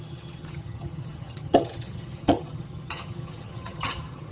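Hand mixing and kneading rice-flour dough in a stainless steel bowl, the steel bowl clinking and knocking sharply four times as it is worked.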